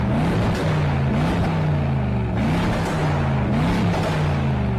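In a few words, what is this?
car exhaust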